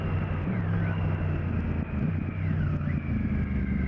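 Triumph Street Triple R's 675 cc three-cylinder engine running under way, heard through heavy wind rush on a helmet-mounted camera. The engine note shifts a few times as the throttle changes, and a high whine dips in pitch twice.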